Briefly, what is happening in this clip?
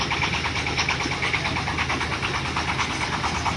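Engine of a conveyor-fed corn sheller running steadily, with a fast, even rattle from the machine.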